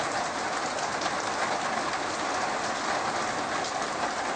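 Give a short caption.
Heavy rain falling.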